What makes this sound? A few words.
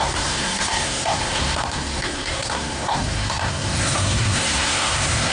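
frying food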